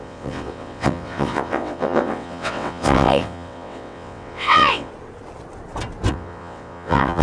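A run of sharp clicks and knocks, broken by two short high-pitched cries, the first falling in pitch about three seconds in and the second about four and a half seconds in.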